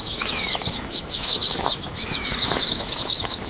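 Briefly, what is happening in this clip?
Small birds twittering with rapid high chirps, with a few short down-slurred calls. Footsteps in grass sound faintly underneath.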